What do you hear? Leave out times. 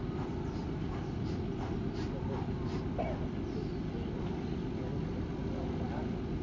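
A steady low hum of a running engine.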